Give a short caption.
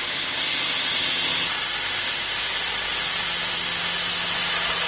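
Belt grinder running with a loud, steady hiss as a wooden knife-handle block is ground against the abrasive belt.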